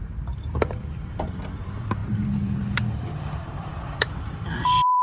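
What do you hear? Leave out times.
Sharp clicks and taps of a rubber coolant hose and its spring clamp being worked onto a plastic coolant reservoir, over a steady low rumble.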